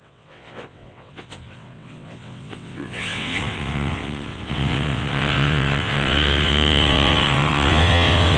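Motorcycle engine coming in about three seconds in, after a few clicks, then revving up and down, its pitch rising and falling.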